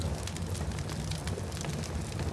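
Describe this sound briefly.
Wood fire crackling in a fireplace: a steady hiss with scattered, irregular sharp pops.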